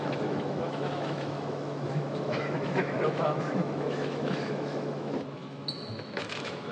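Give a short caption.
Indistinct chatter of people in a hall, with scattered sharp clicks of camera shutters as photographers shoot.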